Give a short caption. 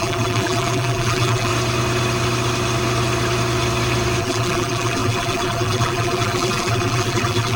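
2012 LG top-load washing machine spinning up, with the drum still climbing toward full spin speed: a steady hum and rushing air, with a motor whine that rises slowly in pitch throughout.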